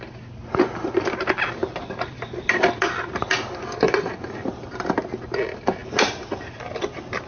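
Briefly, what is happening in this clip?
Irregular metal clinks, taps and light scrapes as a chrome-ringed LED headlamp is handled and pushed against a motorcycle's headlight bucket in repeated tries to seat it. A faint steady hum sits underneath.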